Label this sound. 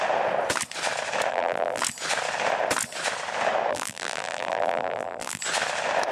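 gunshot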